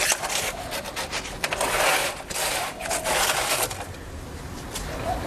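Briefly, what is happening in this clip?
Gritty scraping of fresh concrete against steel, in several uneven strokes with short pauses, as excess concrete is cleared from around the base of a filled slump cone in its steel pan.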